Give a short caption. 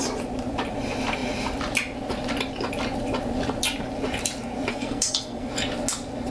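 Close-miked eating sounds: shellfish being picked apart and chewed by hand.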